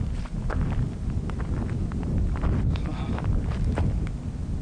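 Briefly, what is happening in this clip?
Footsteps on loose, stony desert ground: irregular short crunches throughout.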